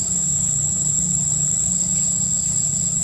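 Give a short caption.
Steady, high-pitched drone of forest insects, unbroken, over a low steady rumble, with a few faint ticks.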